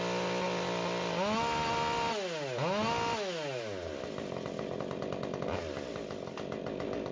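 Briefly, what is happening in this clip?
Ported and decked Husqvarna 562 XP two-stroke chainsaw.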